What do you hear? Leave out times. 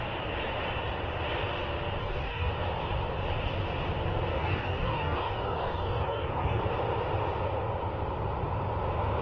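Boeing 737-700 BBJ's CFM56-7 turbofan engines running as the jet rolls out after landing.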